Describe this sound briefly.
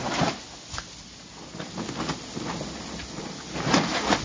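Wooden boards being handled: irregular knocks and scrapes of wood on wood.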